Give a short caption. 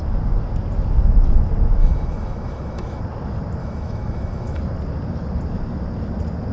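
Baitcasting reel being cranked on a lure retrieve, with scattered sharp clicks and knocks of rod and kayak handling.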